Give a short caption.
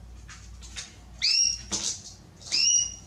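Female domestic canary (Belgian canary) calling over and over to solicit mating.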